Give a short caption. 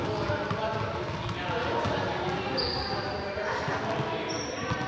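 Balls bouncing and thudding on a sports hall's hard floor, under a continuous babble of voices that echoes around the hall.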